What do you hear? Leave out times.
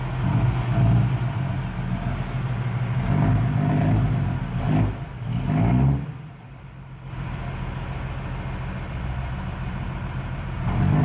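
Six-wheel dump truck's diesel engine running and revving up and dropping back several times while the raised bed tips out its load of soil.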